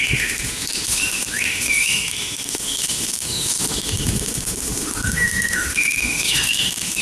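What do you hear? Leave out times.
Small fire of dry twigs and sticks crackling and popping as it burns, with birds chirping in short bursts several times.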